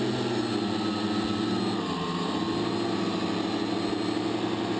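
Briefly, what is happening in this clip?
Hexacopter's electric motors and propellers whining steadily, heard close up from the craft itself.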